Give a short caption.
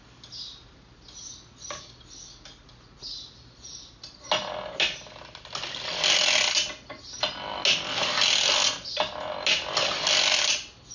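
Circular sock machine being cranked back and forth.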